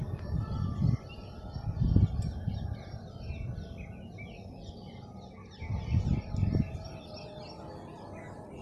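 Small birds chirping faintly in the background, many short calls throughout, with a few brief low rumbles, one near the start, one about a third of the way in and one past the middle.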